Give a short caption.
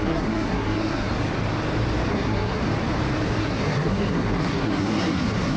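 Volvo B7TL double-decker bus's six-cylinder diesel running as the bus pulls past and away, with its engine cooling fan engaged and giving a steady hoover-like whirr over the engine.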